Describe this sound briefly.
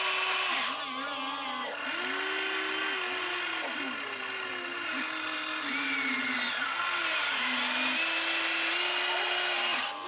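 Huina 1593 RC excavator's small electric motors whining as the boom, arm and bucket move to dig sand.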